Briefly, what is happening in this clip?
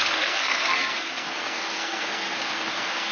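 Hornby and Bachmann model trains running on a layout: a steady whirr and rattle of motors and wheels on the track.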